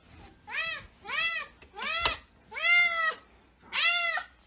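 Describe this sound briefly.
Domestic cat meowing over and over, about seventeen drawn-out meows that each rise and fall in pitch.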